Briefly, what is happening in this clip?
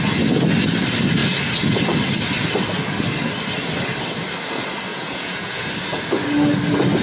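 Rumble and rattle of a steam-hauled heritage train's passenger carriage rolling over the rails into the terminus, heard from on board.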